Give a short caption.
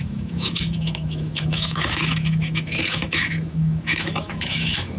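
Photo cards being handled: cards slid off a stack and pressed onto a wall, giving faint, irregular clicks, taps and rustles. A faint low hum runs underneath.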